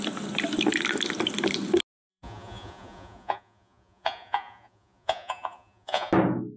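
A silicone spatula stirring a runny chocolate mixture in a pan, a wet, continuous sound for about two seconds. Then thick chocolate batter pours into a ceramic bowl, landing in a series of short wet plops, the fullest one near the end.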